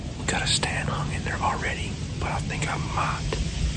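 A man whispering to the camera in short phrases.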